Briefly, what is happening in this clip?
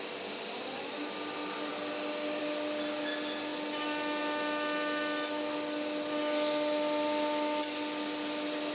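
CNC woodworking machining centre running under a steady rushing machine noise.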